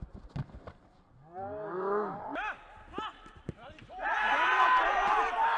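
Footballers shouting on the pitch, swelling about four seconds in into loud overlapping shouts and cheers that cut off suddenly at the end.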